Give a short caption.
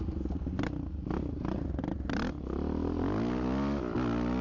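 Yamaha Raptor 700R sport quad's single-cylinder four-stroke engine being ridden, revving up and easing off over and over as the rider works the throttle and gears, with occasional short knocks.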